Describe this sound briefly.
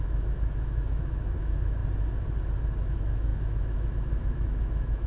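Vehicle engine idling steadily, heard from inside the cabin as a low, even rumble.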